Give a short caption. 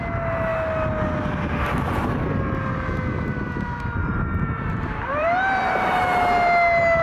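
Fire truck siren: a falling tone.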